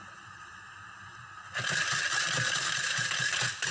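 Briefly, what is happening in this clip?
Wire whisk clicking and scraping against a mixing bowl as eggs and sugar are beaten. It comes in short scattered bouts.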